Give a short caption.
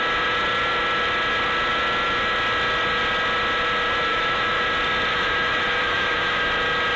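Align T-Rex 600 radio-controlled helicopter in flight, heard from a camera mounted on the airframe: a loud, steady whine from its drivetrain and rotors, with several high tones that waver slightly as the power changes, over a noisy rush.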